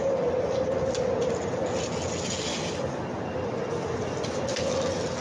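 Wind blowing through a narrow gap between high-rise buildings, making one sustained, slightly wavering moaning tone over a rush of wind noise, the creepy sound of horror films; the tone is strongest at the start and dips a little through the middle.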